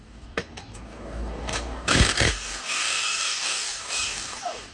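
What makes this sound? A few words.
power tool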